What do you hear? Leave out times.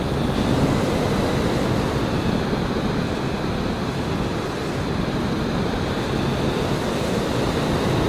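Onboard sound of an RC aerobatic airplane in flight: a steady rush of wind over the tail-mounted camera's microphone, with the motor and propeller running underneath and a faint high whine that swells and fades as the plane manoeuvres.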